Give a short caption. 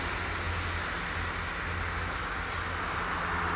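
Diesel tractor engine running under load as a green John Deere tractor drives back and forth over a maize silage clamp, packing down the chopped maize. The engine note shifts up and down in pitch over a steady low rumble.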